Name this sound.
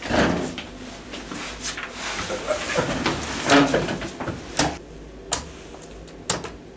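computer keyboard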